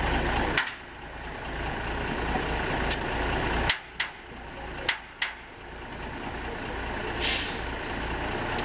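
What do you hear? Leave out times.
A vintage heavy logging truck's engine running steadily.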